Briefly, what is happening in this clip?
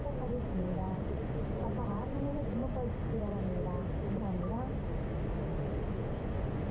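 Steady low rumble of a Boeing 787's cabin on the ground, heard from a window seat.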